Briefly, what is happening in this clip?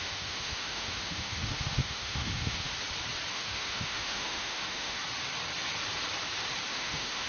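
Waterfall pouring down a rock face and splashing into a rock pool, heard from just behind the falling water: a steady hiss of spray and drops. There are occasional low thumps.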